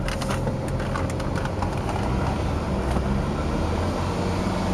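Steady low hum inside the cabin of a 2011 Hyundai Sonata Hybrid switched on and sitting in Park, with a few light clicks in the first two seconds.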